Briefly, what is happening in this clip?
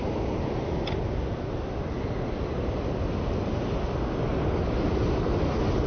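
Sea surf breaking and washing over rocks, a steady rushing, with wind buffeting the microphone.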